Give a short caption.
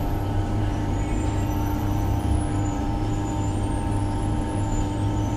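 A steady low mechanical hum with several constant tones, like a motor or engine running.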